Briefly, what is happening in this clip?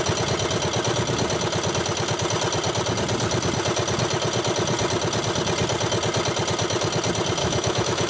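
Outrigger fishing boat's engine running steadily at idle, loud and close, with a fast even beat.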